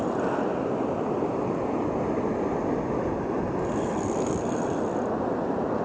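Steady rush of river water pouring over a low dam, an even roar without breaks.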